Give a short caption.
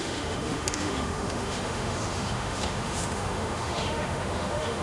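Outdoor ambience: a steady low rumble of wind on the microphone.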